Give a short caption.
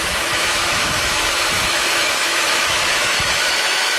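Skil TS6307-00 10-inch jobsite table saw ripping a long sheet of 3/4-inch MDF, the motor and blade running at a steady pitch under the cut.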